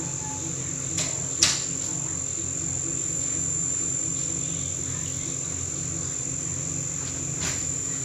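Underwater treadmill running: a steady high-pitched machine whine over a low hum. A couple of sharp clicks come about a second in, and another near the end.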